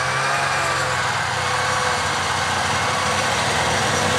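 Snowmobile engine running steadily while towing a camper, drawing nearer and getting a little louder near the end.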